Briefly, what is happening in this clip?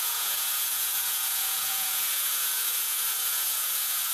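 Vertical band sawmill running, its blade cutting lengthwise through a squared softwood timber fed on a log carriage.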